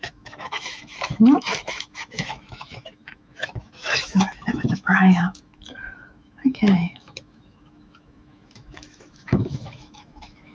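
Cardstock being handled, folded and pressed, faint crinkles and light clicks of paper, broken by a few brief murmured, half-voiced words. A faint steady hum underlies it.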